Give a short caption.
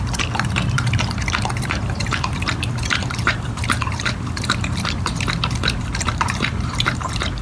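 A dog lapping goat milk from a stainless steel bowl: a fast, steady run of wet tongue clicks against the liquid and the metal.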